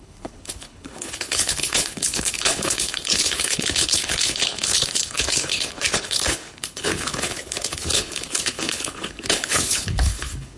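Clear plastic packaging bag crinkling and crackling as a mouse pad is unwrapped and slid out of it, a dense run of crinkles that starts about a second in and stops about a second before the end, with a soft low bump near the end.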